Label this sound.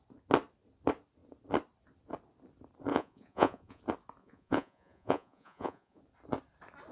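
chewing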